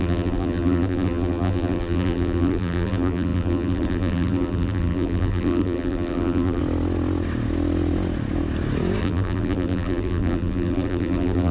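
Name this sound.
dirt bike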